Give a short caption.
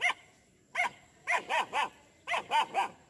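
Two-month-old German Shepherd puppy barking aggressively: about nine short, high-pitched barks, some coming in quick runs of two or three.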